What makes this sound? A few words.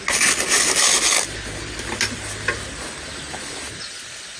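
tea tin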